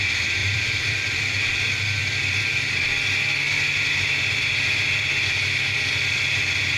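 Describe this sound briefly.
Snowmobile engine and track running steadily while the sled cruises along at an even speed.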